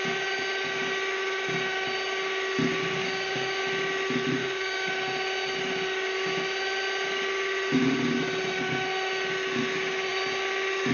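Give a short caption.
Handheld electric mixer running at a steady whine as its beaters whip egg whites into meringue in a plastic bowl, with irregular knocks of the beaters against the bowl.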